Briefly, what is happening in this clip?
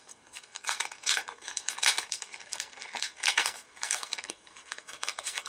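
Clear plastic blister packaging crackling and popping as it is handled and pulled open by hand.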